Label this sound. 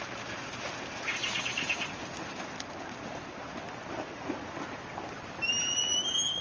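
bird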